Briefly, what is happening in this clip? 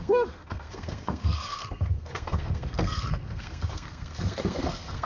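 Spinning reel being cranked during a fight with a hooked mahi, over a low, uneven rumble.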